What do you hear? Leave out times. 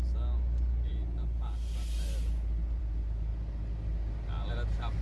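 Truck engine droning steadily inside the cab while driving.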